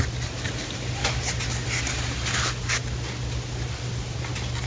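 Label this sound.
handling noise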